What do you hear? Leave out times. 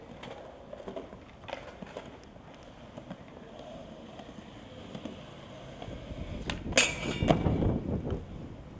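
Skateboards on concrete: wheels rolling, broken by sharp clacks of boards popping and landing several times.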